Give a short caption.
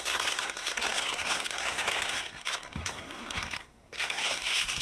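Baking paper crinkling in repeated bursts as it is creased and pressed into a loaf pan to line it, with short pauses between handlings.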